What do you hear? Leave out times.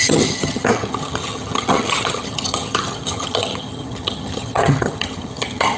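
Hands handling a wireless microphone kit's packaging and parts: irregular clicks, taps and rustles of the black plastic box, foam insert and small plastic units.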